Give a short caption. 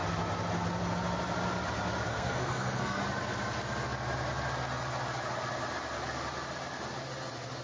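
Long Island Rail Road diesel push-pull train pulling out: the locomotive's engine runs with a deep, steady rumble while the bi-level coaches roll past on the rails.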